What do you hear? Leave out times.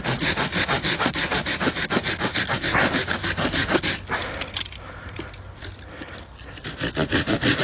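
Small hand saw cutting a notch into a green stick in rapid back-and-forth strokes: one bout of sawing, a brief pause while the stick is turned.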